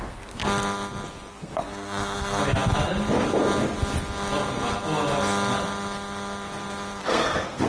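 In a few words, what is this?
applause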